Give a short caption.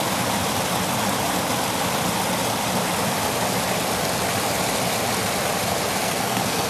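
Creek water rushing steadily as it spills over a small concrete weir into a shallow channel.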